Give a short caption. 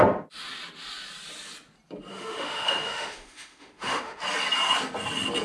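Electric hand planer cutting down a pine board.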